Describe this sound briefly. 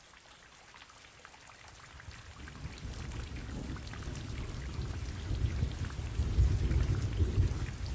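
Steady rain falling, fading in from silence and growing louder.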